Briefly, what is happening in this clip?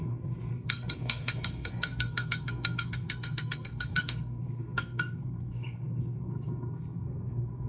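Metal spoon stirring coffee in a ceramic mug, clinking against the inside of the mug.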